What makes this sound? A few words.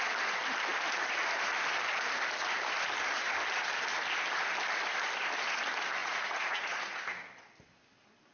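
audience applause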